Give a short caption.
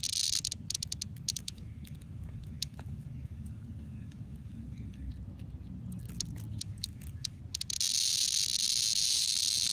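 A cicada, pinned on its back by a hornet, gives intermittent crackly buzzing bursts as it struggles. There are several short bursts.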